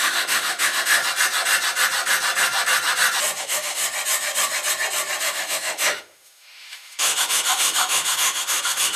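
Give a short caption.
Hand file rasping across a blue handle-scale blank clamped in a bench vise, in quick repeated strokes, in three runs with short pauses between them.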